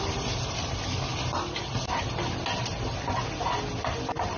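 Onion and garlic frying in butter in a pan, sizzling steadily, while a utensil stirs them and clicks sharply against the pan about five times in the second half.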